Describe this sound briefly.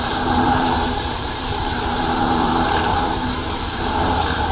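High-pressure sewer jetter running steadily: a low engine and pump hum under the hiss and rush of the water jet in the drain line.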